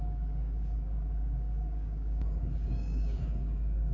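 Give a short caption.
Passenger train running slowly through a rail yard, heard from inside the carriage.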